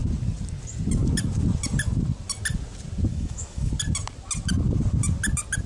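A green rubber dog-bone squeak toy being chewed by a dog: many short, high squeaks in quick clusters, thickest in the last two seconds, over a low rumbling noise. The toy's cheap squeaker is failing from the chewing and squeaks only now and then.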